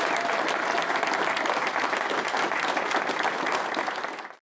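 A roomful of people applauding with many hands clapping, fading out near the end.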